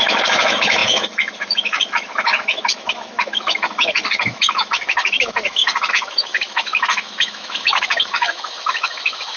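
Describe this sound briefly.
Small gasoline engine of a tea-plantation monorail cart running, heard as a rapid, irregular clatter through thin live-stream phone audio.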